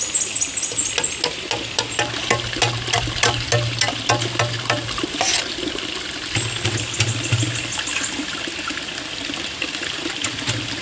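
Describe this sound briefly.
Knife blade knocking into bamboo as a pole is split.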